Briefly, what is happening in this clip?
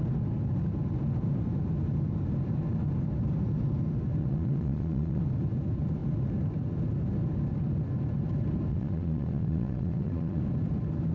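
Jet airliner cabin noise: a steady low rumble that does not rise or fall.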